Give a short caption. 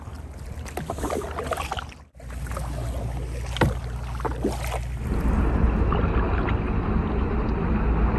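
Kayak paddle strokes: the blades repeatedly dip and splash in the water, with drips running off them.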